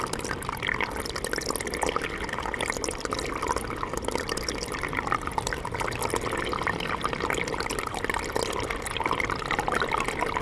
Source-Seine, France - Seine spring
The Seine river is 777,6 km long. This is here the sound of the countless streamlets which nourish the river. Water gushes from holes near every walk path.